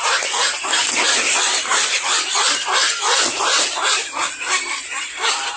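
Black-crowned night heron chicks in the nest giving a rapid run of harsh, raspy calls, about three a second, easing off near the end.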